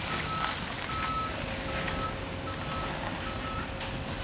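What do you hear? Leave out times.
Chevrolet Silverado 3500's 5.7L V8 running as the truck is driven.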